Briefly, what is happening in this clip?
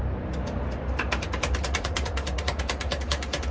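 Tarot cards being shuffled.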